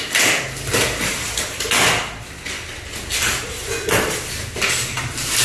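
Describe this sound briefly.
Labrador retrievers biting and tearing at a cardboard box and its plastic packing strap: a string of about five short scraping, tearing noises.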